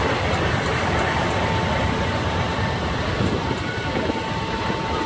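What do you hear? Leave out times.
Traffic on a flooded city road: a steady rush of vehicles and water.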